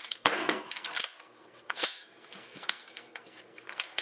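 Handling clatter of an AR-15 rifle and its magazines: a string of sharp clicks and knocks, the loudest about two seconds in, as a magazine is swapped in the rifle's magazine well.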